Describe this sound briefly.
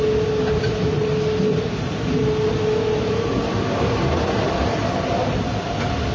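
Passenger train running, heard from inside the carriage.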